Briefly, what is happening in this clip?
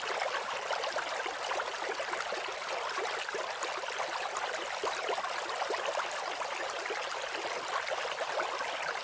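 Steady, even rush of flowing water, thin and hissy with no low rumble.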